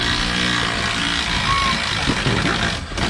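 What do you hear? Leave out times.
Power impact wrench rattling as it works the wheel's lug nuts loose.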